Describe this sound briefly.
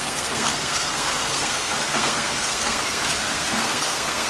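Heavy rain falling steadily: a dense hiss with many separate drops striking a surface.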